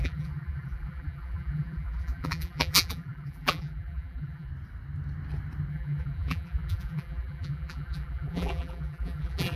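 Hand cutters snipping IC chips and components off a circuit board: a scattered series of sharp clicks and snaps, loudest in a quick cluster about two and a half seconds in, over a steady low hum.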